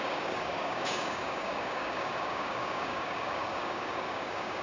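Jet engines of a Boeing 747-400 freighter running steadily as it taxis and turns onto the runway, a continuous broad rush of noise, with one short, sharp hiss about half a second in.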